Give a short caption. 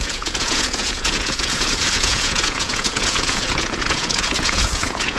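Mountain bike riding down a rocky trail of loose stones: tyres clattering over the rocks and the bike rattling, with many small knocks over a steady low rumble.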